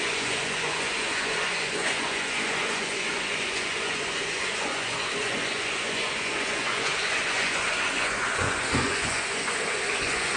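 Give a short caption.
Steady rushing, water-like noise of soybean steaming drums.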